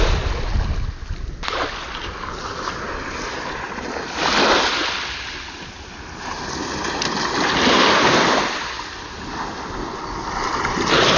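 Small waves breaking and washing up a sand-and-pebble beach close by, one wash swelling and fading every three to four seconds.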